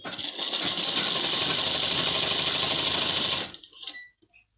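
Sewing machine stitching at speed: a fast, steady rattle of needle strokes that starts just after the opening and stops after about three and a half seconds.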